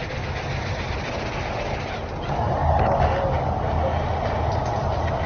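A damp sponge scrubbing the white rim of a window box with a scrubbing cleanser paste: a soft rubbing that grows a little louder about halfway through, over a low steady background rumble.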